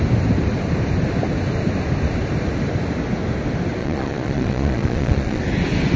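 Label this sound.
floodwater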